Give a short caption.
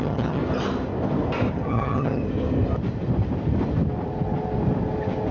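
Passenger car of a steam excursion train rolling over jointed track, with the clickety-clack of its wheels heard through an open window.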